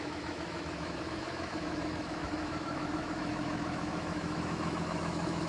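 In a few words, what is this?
tractor engine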